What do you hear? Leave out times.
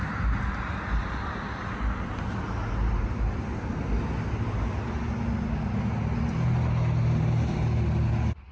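BMW X5 xDrive35d's 3.0-litre straight-six turbodiesel idling steadily.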